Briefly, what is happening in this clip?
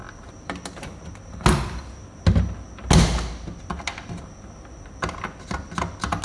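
Scattered sharp clicks and taps of a finger handling a small plastic screw cap on a metal door frame.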